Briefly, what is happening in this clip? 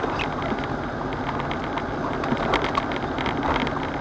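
Jeep Wrangler driving over a rough, rocky dirt trail, heard from inside the cab: a steady rumble of engine and tyres, broken by several short knocks and rattles.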